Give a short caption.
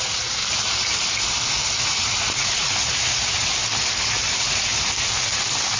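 Boneless beef rib meat sizzling as it fries in butter in a pan.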